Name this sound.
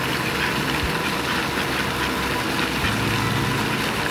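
ambient noise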